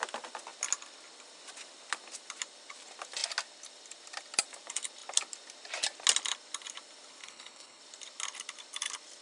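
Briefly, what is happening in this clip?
Irregular light clicks and clinks with a few sharper knocks.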